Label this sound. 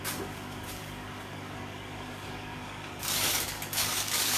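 plastic bag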